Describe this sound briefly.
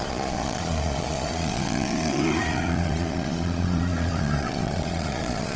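Small motors of inflatable bumper boats running as they move about on the water, a steady low buzz that rises and falls a little.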